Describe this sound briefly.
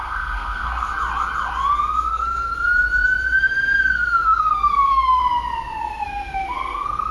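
Emergency vehicle siren.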